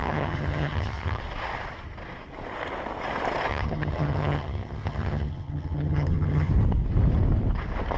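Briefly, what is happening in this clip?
Skis scraping and hissing over packed, chopped-up snow while wind buffets the microphone, the skier slowing almost to a stop.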